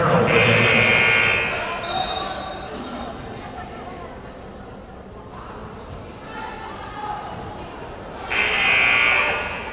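Gym buzzer sounding twice, a long blast about half a second in and another near the end, echoing in a large hall over crowd voices.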